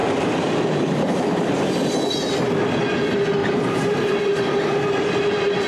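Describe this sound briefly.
Loaded freight cars (tank cars and boxcars) rolling past at track speed.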